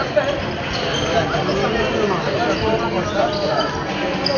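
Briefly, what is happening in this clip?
Chatter of many voices, with scattered thuds of a ball being bounced.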